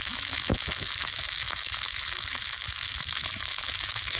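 Horumon (offal) sizzling and spattering in sauce in a small COCOPan iron frying pan, a dense, steady crackle of fine pops with one sharp pop near the start.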